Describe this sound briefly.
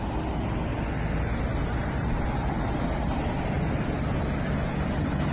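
Road traffic going by close at hand, a steady hiss of tyres with engine hum.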